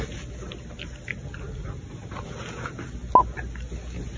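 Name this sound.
blanket rustling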